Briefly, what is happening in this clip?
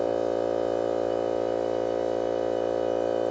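DeWalt 60V cordless air compressor running steadily, inflating a freshly patched car tire.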